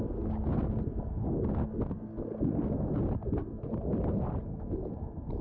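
Breaking surf churning and splashing over an action camera held in the waves: a loud, rough rush of water with many sharp splashes and a heavy low rumble from the water hitting the camera.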